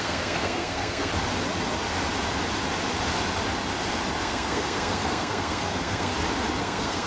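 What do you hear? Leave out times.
The Krimml Waterfalls, a high alpine waterfall, give off a loud, steady rush of falling water and spray.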